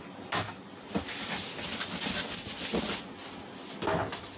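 Cardboard packaging being handled as pieces are lifted out of a printer's shipping box: a few sharp knocks and scrapes of cardboard, the loudest near the end.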